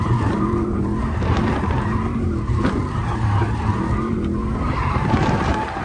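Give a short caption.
Drift car, heard from inside the cabin, sliding sideways through a drift. The engine revs rise and fall again and again while the tyres skid and squeal.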